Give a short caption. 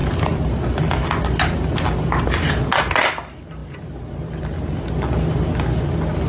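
Hands working open a package: scattered irregular clicks and crinkles of packaging being handled, over a steady low hum.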